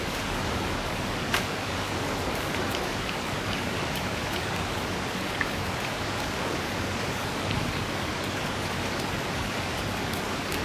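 Steady even hiss, with a couple of faint soft clicks, about one and a half seconds in and again past five seconds.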